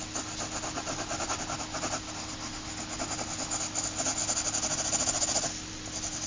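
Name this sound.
pencil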